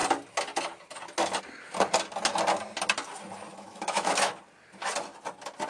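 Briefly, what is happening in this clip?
Irregular metal clanks, knocks and rattles from parts of a band sawmill being handled and adjusted by hand at its band wheel and blade guide. The knocks come in uneven clusters.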